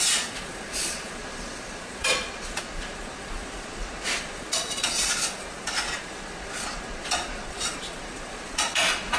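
Kitchen clatter of plates and metal utensils: scattered clinks and knocks, the sharpest about two seconds in and again near the end.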